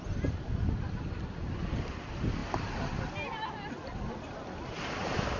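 Wind buffeting the microphone in uneven gusts, over the wash of surf on a sandy beach and faint chatter of beachgoers; the surf hiss grows brighter near the end.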